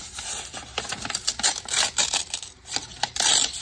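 Crisp paper rustling and crackling as hands pick up and shuffle craft papers, in short irregular bursts, with a louder crinkle about three and a half seconds in.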